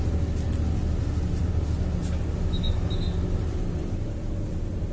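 Coach bus heard from inside the cabin while driving: a steady low engine drone with road rumble. Two brief high chirps come about three seconds in.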